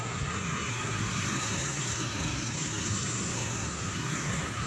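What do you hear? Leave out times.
Distant diesel-hauled express train approaching along the line, heard as a steady low drone with a hiss over it.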